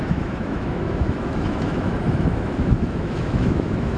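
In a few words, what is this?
tram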